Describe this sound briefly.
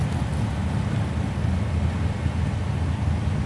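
A drag car's engine running steadily at the starting line, a loud, even low rumble with no revving.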